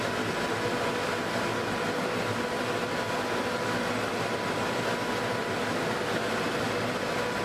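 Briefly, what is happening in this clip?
Steady mechanical running noise with a small engine's drone from a bomb lift truck raising a bomb into a bomber's weapons bay.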